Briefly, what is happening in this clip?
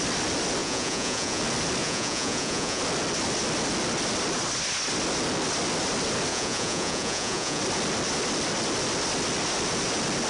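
Dense, unbroken crackle of ground firecrackers from a hand-lit mascletà, so many going off at once that they blend into one steady noise.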